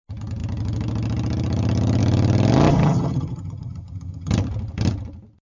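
Motorcycle engine revving, growing to its loudest about two and a half seconds in and then fading away, with two sharp cracks near the end.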